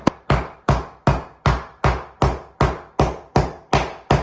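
Flat face of a metal meat tenderizer mallet pounding a starch-coated slice of pork loin through plastic wrap on a wooden cutting board, beating it thin. Sharp, even blows at about four a second.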